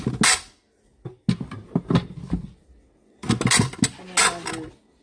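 Sneakers being handled and set down on shoe shelves with metal front rails: short clatters and scuffs of soles against the shelving, in three brief bursts with quiet gaps between.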